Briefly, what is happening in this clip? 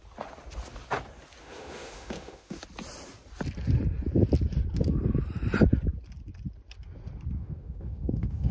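A hiker's footsteps on rocky, snow-dusted volcanic ground, as separate scuffs and knocks.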